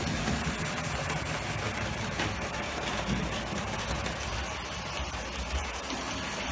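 OO-gauge model train running on its track: a steady whirr and rumble from the locomotive's small electric motor and the wheels of the loco and coaches rolling on the rails.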